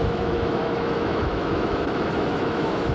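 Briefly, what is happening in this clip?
Motorboat engine running steadily while under way, a constant drone with one held tone that does not change.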